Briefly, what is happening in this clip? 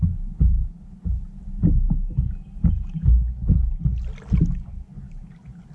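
A kayak being paddled.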